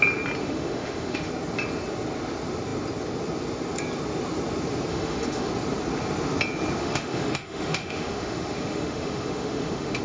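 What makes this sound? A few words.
hammer and anvil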